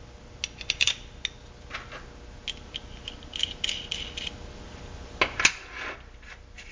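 Steel bolt, nut and bracket tabs being assembled by hand, making small metallic clicks and clinks. A run of light ticks comes as the nut is spun onto the bolt's threads. Two sharper clinks come about five and a half seconds in as the assembly is set down on the steel table.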